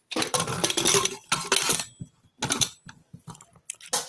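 Aluminium pressure cooker lid being fitted and closed, with metal scraping and clinking in a few short spells.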